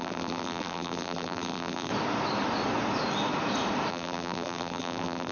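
Barn swallow nestlings, seven days old, giving short, high cheeps again and again: begging calls while a parent is at the mud nest. A steady background noise runs underneath.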